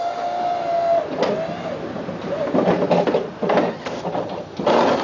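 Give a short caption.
Meyer E-60 H snow plow's electric hydraulic pump motor running in about five short bursts, several starting with a rising whine that settles into a steady hum, as the blade is raised and angled. Loud clunks come in between the runs. The motor has fresh brushes and is now turning the pump again.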